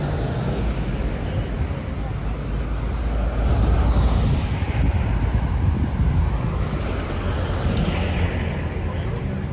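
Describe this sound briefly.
Outdoor ambience of a busy dining strip: diners and passers-by talking over a steady low rumble, with a few brief louder swishes.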